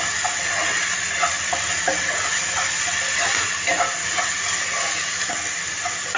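Chopped onions and green chillies sizzling in hot oil in a non-stick pan over a high flame, stirred with a wooden spatula that scrapes and knocks against the pan several times a second. The onions are being fried soft with a little salt.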